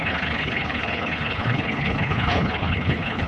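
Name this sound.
truck engine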